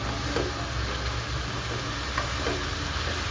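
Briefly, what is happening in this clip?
Chopped carrots and green beans sizzling steadily in oil in a nonstick wok over a high flame, with a spatula stirring and scraping through them now and then.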